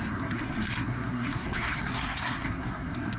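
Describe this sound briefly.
Steady low hum of the idling car inside its cabin, with a few short rustles of a paper taco wrapper.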